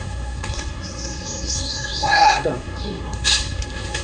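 Long-tailed macaque giving a single short coo call about halfway through, one clear pitched note. A run of faint high chirps comes just before it, and a brief knock near the end.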